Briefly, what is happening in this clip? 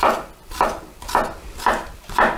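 Kitchen knife dicing a slice of raw potato on a wooden chopping board.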